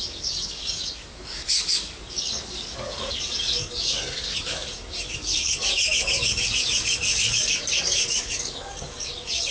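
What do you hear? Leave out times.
Lesser kestrels calling.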